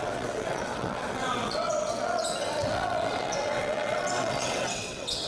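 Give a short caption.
Live basketball game sounds in a gym: a crowd talking throughout, with a basketball bouncing on the hardwood and short sharp sounds off the court.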